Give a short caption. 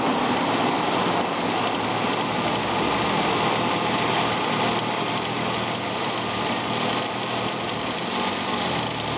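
Volkswagen Golf VR6 engine running under way, with road noise.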